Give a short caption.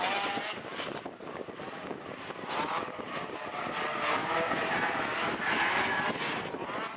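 Two drift cars sliding through a corner in tandem. Their engines rev up and down with the throttle over the hiss and screech of spinning, smoking tyres.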